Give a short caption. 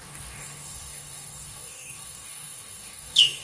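Wild birds calling over a steady high-pitched insect hiss.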